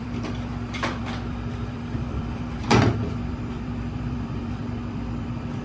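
Frying pan knocking against the gas stove's metal grate as it is lifted and tilted to spread oil: a few light clicks, then one louder knock about three seconds in, over a steady low hum.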